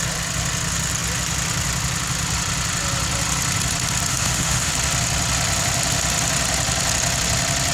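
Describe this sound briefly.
Small compact tractor's engine running under load as it pulls a plough through stubble, growing steadily louder as it comes closer.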